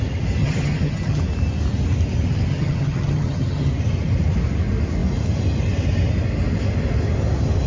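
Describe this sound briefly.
Double-stack intermodal freight cars rolling past: a steady, loud rumble of steel wheels on the rails.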